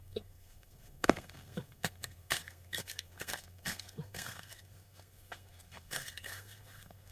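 Irregular clicks, knocks and scrapes, the loudest a sharp knock about one and a half seconds in, over a steady low hum.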